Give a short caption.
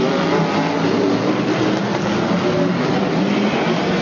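Several race car engines running loud as the cars lap a figure-8 track, their pitch rising and falling as they accelerate and ease off, heard from the grandstand.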